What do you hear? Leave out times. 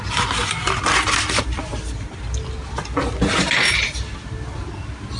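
Hard plastic parts of a Dyson V10 wall dock being handled and fitted: scattered clicks, knocks and paper rustling.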